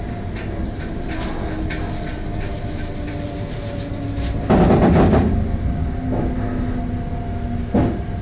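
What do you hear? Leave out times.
Electric commuter train running, heard from inside the carriage.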